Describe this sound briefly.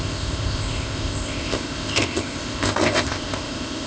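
Low, uneven rumble of wind on the microphone.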